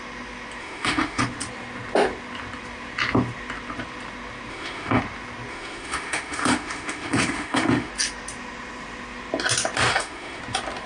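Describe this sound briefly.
Scattered light clicks and taps, with a few brief scrapes, of an MSI Titan 18 HX laptop being handled and taken apart.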